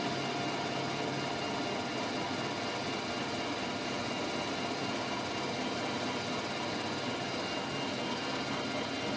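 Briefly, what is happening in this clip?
Metal lathe running steadily with its four-jaw chuck spinning, a carbide tool on the compound slide turning a centre point on a steel stub held in the chuck.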